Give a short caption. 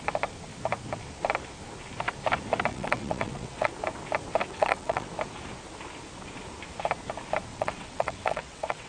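Bicycle ride noise.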